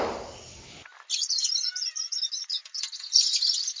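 A soft rustle that fades within the first half second. Then, from about a second in, irregular high-pitched chirping with no low sound under it at all.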